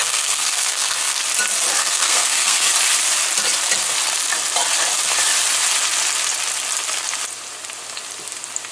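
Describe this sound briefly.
Chopped onion and scallion sizzling as they fry in hot oil in a metal pot, with a metal spoon stirring and now and then knocking against the pot.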